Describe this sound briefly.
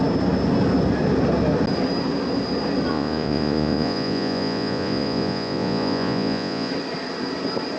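Ferryboat under way: its engine runs with a steady drone and a high, constant whine above it, and water rushes along the hull.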